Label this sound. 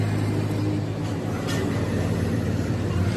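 machine motor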